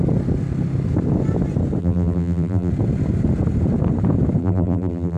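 Motorcycle riding along at low speed, its engine running under a loud, gusty rumble of wind on the microphone.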